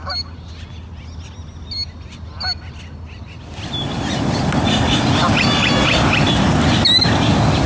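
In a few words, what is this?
killdeer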